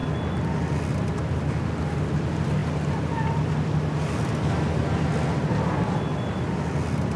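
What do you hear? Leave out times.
Ambient sound of a large warship under way.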